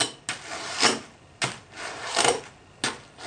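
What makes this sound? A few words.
knife on chainmail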